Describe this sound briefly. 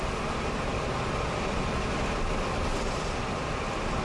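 A bus running at road speed, heard from inside the cabin: steady engine and road noise, heaviest in the low end.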